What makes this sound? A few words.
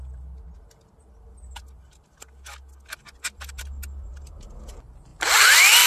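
pole saw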